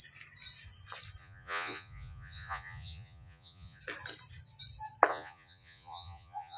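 A small bird chirping steadily, about two short rising chirps a second, over a faint steady high whine. Mixed in are a few short knocks and rustles of soil being pressed into a pot by hand, the sharpest one a little past halfway.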